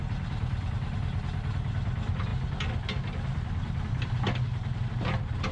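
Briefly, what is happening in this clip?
The Lister SR1 single-cylinder diesel of a 1979 Smalley 5 mini digger runs steadily while its hydraulics work the boom and bucket.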